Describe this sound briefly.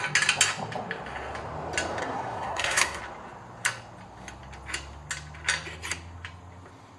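Steel chain links clinking and rattling against the steel plate of a homemade pipe-clamping welding jig as the chains are hooked into place. Faint, scattered metallic clicks in several small bunches.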